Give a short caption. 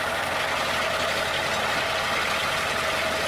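Home-made wood chipper running steadily under load, its engine and spiked feed roller chewing through thin wooden slats. A constant whine runs over the engine noise.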